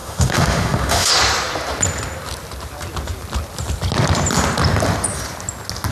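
Scattered thuds of futsal balls being kicked and bouncing on a wooden indoor court, with the hall's echo after the louder ones.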